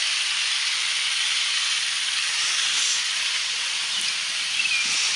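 Outdoor background ambience: a steady faint hiss, with a faint tick about four seconds in and a short faint chirp soon after.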